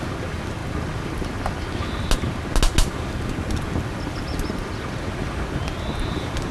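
Campfire coals with a faint hiss and a few sharp wood pops, one a little over one and a half seconds in and three in quick succession about half a second later, as a wooden arrow shaft is fire-hardened over the embers.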